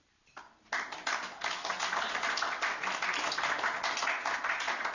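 Audience clapping, starting suddenly about a second in and keeping up steadily for about four seconds.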